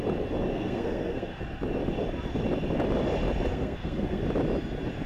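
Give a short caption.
Jet airliner engines running loud and steady, a dense low noise with thin high whining tones held above it.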